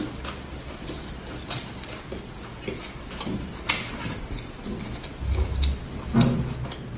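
Close-miked eating sounds: a lettuce leaf and a piece of spiral-cut fried sausage handled and wrapped, a sharp bite about halfway through, then wet chewing with small mouth clicks.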